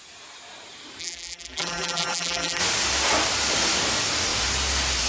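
High-pressure car-wash wand spraying water: a faint hiss that jumps suddenly, about two seconds in, to a loud, steady hiss, with a low rumble joining near the end.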